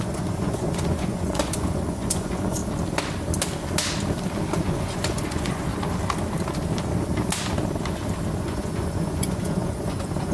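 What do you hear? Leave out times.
Wood logs burning in a fireplace, crackling with irregular sharp pops over a low steady rumble.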